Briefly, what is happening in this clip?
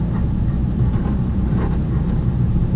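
Light, scattered scratches and ticks of fingers on a door frame over a steady low hum.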